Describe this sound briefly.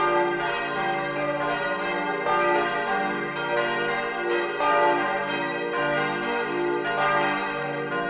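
Full peal of four bronze church bells tuned d'–f'–g'–b', cast by Junker of Brilon in 1950, swinging and ringing together, recorded close up inside the bell tower.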